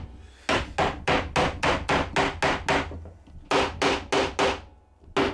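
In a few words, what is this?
mallet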